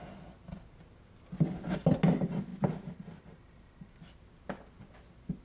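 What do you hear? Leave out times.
Pencil scratching on drywall along the edge of a torpedo level held to the wall.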